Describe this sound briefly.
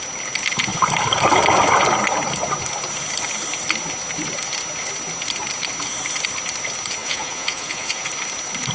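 A scuba diver's regulator breathing heard underwater.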